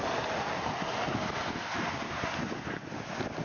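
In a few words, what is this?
vehicle splashing water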